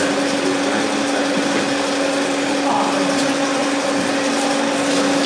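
A steady low electrical-mechanical hum, one tone with its octave above, running evenly throughout.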